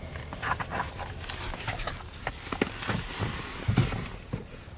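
Handling noise in a car's glove box: soft irregular knocks and rustles as booklets are put away, with a sharper click about four seconds in as a hand takes hold of the glove box lid.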